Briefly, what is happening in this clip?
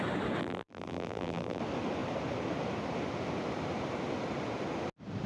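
Steady rushing of muddy flash-flood water carrying debris.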